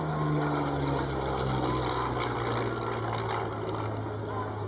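Yakovlev Yak-3 fighter with an American Allison V-12 piston engine flying past low. The engine drone is loudest about half a second in, and its pitch falls slowly as the plane passes and draws away.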